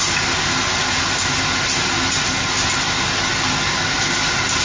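A wooden spatula stirring thick masala gravy in a pan, with short irregular crackles over a steady rumbling noise.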